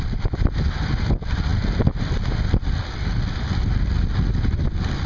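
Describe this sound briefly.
Wind rushing over the microphone of a camera riding on a moving recumbent bicycle, a steady deep rumble. Many short knocks and rattles from the ride are scattered through it.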